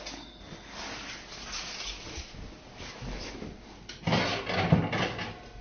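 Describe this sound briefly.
Handling noises in a kitchen.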